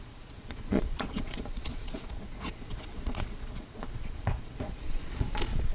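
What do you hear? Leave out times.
Scattered faint clicks and light taps of a 1.5 mm hex driver and tiny screws as the stock motor is unbolted from an Axial SCX24 micro crawler's transmission, with the small parts handled in the fingers.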